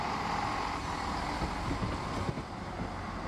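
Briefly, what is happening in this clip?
SNCF X 73500 diesel railcars (TER) running past close by on the adjacent track: engine and wheel-on-rail noise that builds steadily as the train approaches and passes.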